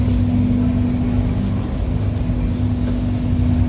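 A steady low hum that holds one pitch throughout, over a low rumble and faint background noise.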